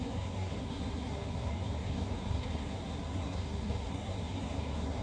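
Air compressor running steadily, a low mechanical hum, with a faint click about three and a half seconds in.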